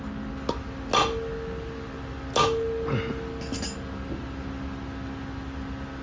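Two hard hammer blows on the hub of a cast-iron brake drum, a second and a half apart, each leaving the drum ringing with a clear tone that fades, followed by a few lighter metal clanks as the tools are set down.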